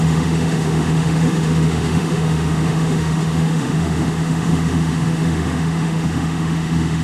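Farm tractor's diesel engine running steadily under load, pulling a rotary tiller through a field, an even unbroken hum throughout.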